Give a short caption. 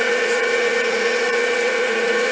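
Wood lathe running steadily at its lowest speed for buffing.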